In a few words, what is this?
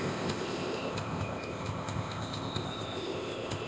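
truck horn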